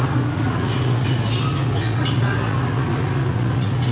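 Restaurant background: a steady low hum with faint clinks of dishes and cutlery.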